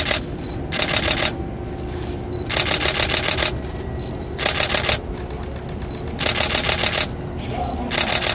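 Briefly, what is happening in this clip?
Camera shutters firing in rapid continuous bursts.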